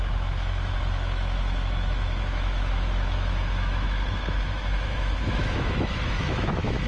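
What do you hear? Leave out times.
International Harvester 685 tractor's 3.9-litre four-cylinder diesel engine running steadily as it pulls a two-furrow mounted plough.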